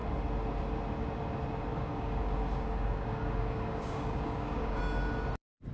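A vehicle running: a steady low rumble with a faint steady hum, cut off abruptly near the end.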